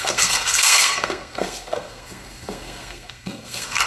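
Dog eating dry kibble from a stainless steel bowl: kibble rattling and the metal bowl clinking. The clatter is loudest about a second in, eases off in the middle, and picks up again near the end.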